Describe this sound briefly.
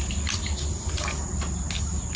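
Rural outdoor ambience: a steady high-pitched insect drone over a low rumble.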